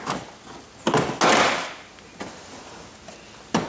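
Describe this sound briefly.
Honda Odyssey's plastic rear quarter trim panel being pulled off its retaining clips: irregular sharp snaps and knocks as the clips pop loose from the body, a dozen or so spread over the stretch.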